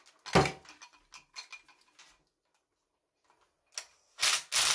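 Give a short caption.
Cordless drill-driver spinning in short bursts, three runs of two or three pulses each, driving at the screws of a plastic power-tool housing.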